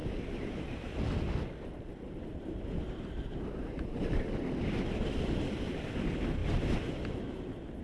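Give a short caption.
Airflow from a paraglider in flight buffeting a handheld camera's microphone.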